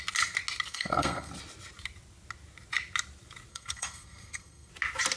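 A small vinyl bobblehead figure being handled and set down on a box: scattered light clicks and taps, the sharpest about half a second in, then thinning out to a few faint ticks.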